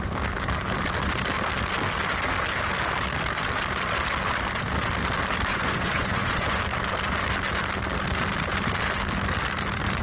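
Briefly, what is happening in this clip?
Performance powerboat's engine running steadily at speed, a constant low drone under a continuous rush of wind and water hiss.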